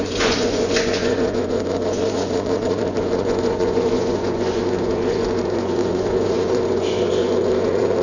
Srem, at Kosmos club - disco ball
an old, dusty glitter ball spinning and wheezing.